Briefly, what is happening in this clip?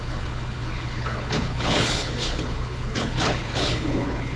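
Clunks, knocks and scrapes of hands and tools working inside a car's stripped door shell, in several short separate bursts, over a steady low hum.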